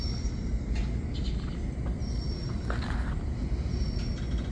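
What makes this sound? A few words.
freight train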